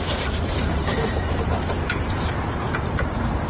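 Wood fire crackling in a fire pit: a few scattered sharp pops at uneven intervals over a low steady hiss.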